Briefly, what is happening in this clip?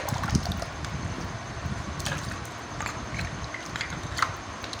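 Water splashing and sloshing as a hand washes small clay cups in a steel pot of water, with scattered light knocks and clinks of the cups against each other and the pot.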